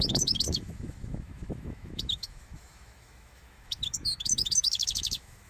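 Small caged finch singing in three short bursts of fast, high twittering notes, the last and longest about four seconds in. A low rumble underlies the first two seconds.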